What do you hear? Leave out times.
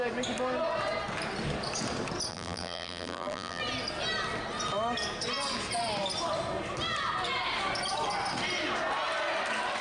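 A basketball being dribbled on a hardwood gym floor during live play, with voices calling out and chatter filling the large gymnasium.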